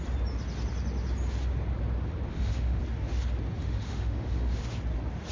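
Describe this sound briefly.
Steady low wind rumble buffeting the microphone.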